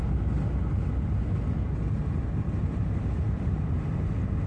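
Steady road and engine noise of a car travelling at highway speed, heard from inside the cabin as a constant low rumble.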